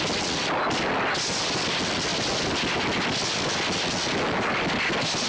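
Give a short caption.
Loud live band and crowd at a heavy show, overloading the phone's microphone so that everything comes through as a harsh, crackling distorted wash with no clear notes or voices.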